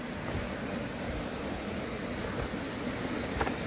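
Steady rushing of a small waterfall, with a couple of faint taps of footsteps on concrete.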